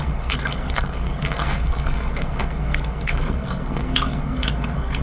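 Close-miked chewing of a mouthful of hot dog, a Burger King American Dog sausage in a soft bun with mustard, with small mouth clicks scattered throughout.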